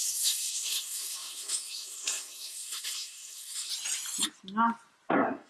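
Aerosol spray mount adhesive hissing as it is sprayed evenly over the back of a sheet of paper, tailing off and stopping about four and a half seconds in. Near the end a single sharp knock, the loudest sound, as the metal can is set down on the table.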